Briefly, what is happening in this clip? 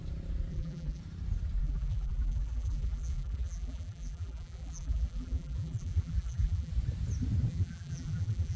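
Wind rumbling on the microphone.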